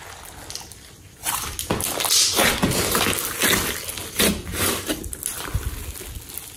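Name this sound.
slime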